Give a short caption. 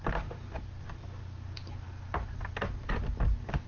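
Irregular clicks and light knocks of hands handling a laptop and a USB cable, connecting it and working the computer, over a steady low hum.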